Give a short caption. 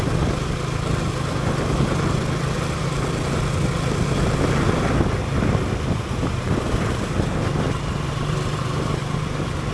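Motor scooter's engine running steadily while riding along a city street, with road and wind noise and other traffic around it.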